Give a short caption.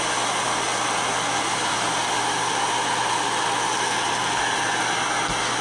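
Butane soldering iron hissing steadily while a wire is soldered onto a brushed motor's terminal tab.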